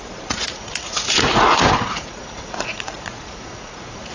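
Plastic pages of a card binder crinkling and rustling as a page is turned, loudest about one and a half seconds in, with a few light clicks around it.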